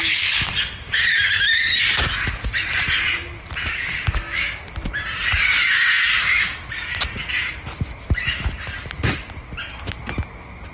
Soundscapes > Nature
Fighting racoons 02/10/2022
Racoons fighting or mating?
animal-sound, night-animal-sound, racoons